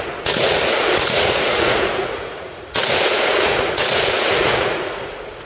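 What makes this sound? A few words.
rifle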